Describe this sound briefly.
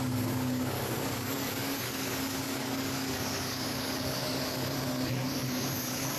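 Street pickup truck engine held at steady high revs during a burnout, with the rear tyres spinning and smoking on the pavement and hissing loudly.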